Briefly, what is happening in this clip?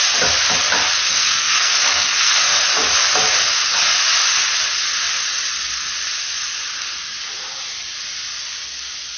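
Chopped tomato and onion-spice masala sizzling in a nonstick kadai while a wooden spatula stirs and scrapes through it, with frequent light knocks of the spatula on the pan.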